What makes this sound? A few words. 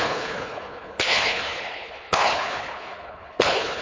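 slaps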